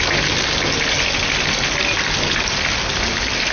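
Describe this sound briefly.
Meatballs sizzling and crackling in hot oil in a frying pan, a dense crackle that slowly eases.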